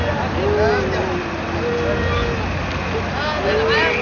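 Distressed human voices crying and wailing in long rising-and-falling cries, over a steady low rumble of vehicles.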